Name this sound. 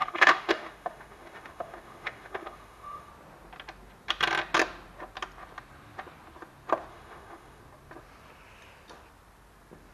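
hand tools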